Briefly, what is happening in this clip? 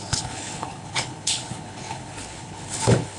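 Paper Panini stickers being handled and shuffled by hand: a few faint rustles and light clicks.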